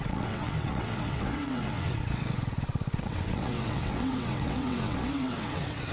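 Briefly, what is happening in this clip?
BMW G 310 R's single-cylinder engine idling steadily.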